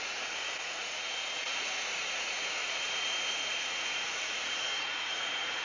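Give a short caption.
Hot-air brush hair dryer running on its high setting.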